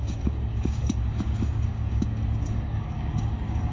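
Footsteps in rubber boots on wet grass and mud, with the plastic bucket's handle clinking in a few light, irregular clicks during the first couple of seconds, over a low steady rumble.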